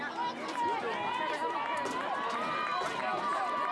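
Spectators shouting and cheering, several voices at once, with one voice holding a long high yell from about a second in to the end.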